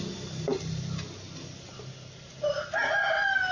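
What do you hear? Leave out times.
A metal spoon scraping thick pork curry out of a pan into an aluminium pressure cooker: scattered clicks and scrapes of metal on metal.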